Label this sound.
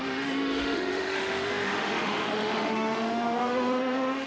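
race car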